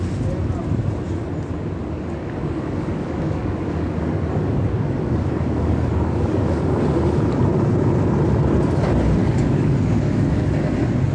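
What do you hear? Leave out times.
City street ambience.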